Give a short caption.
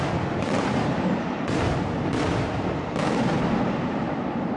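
Daytime aerial fireworks.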